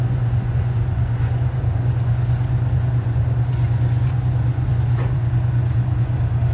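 Truck engine idling with a steady low hum, and a few faint knocks over it.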